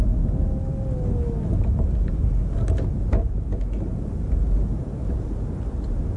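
Steady low rumble of wind buffeting an action camera's microphone over open sea water around a kayak, with a few light clicks and taps around the middle and a faint short whistling tone about half a second in.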